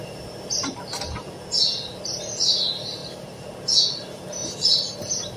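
Birds chirping: short, high, repeated chirps coming every half second or so.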